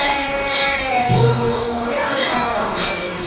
Longshan Temple, 台北市, Taiwan - Chant Buddhist scriptures
Taipei City, Taiwan